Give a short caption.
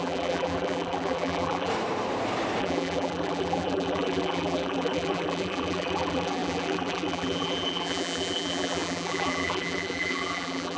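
Kobe Electric Railway (Shintetsu) train running past the platform, a steady rumble of wheels on rail.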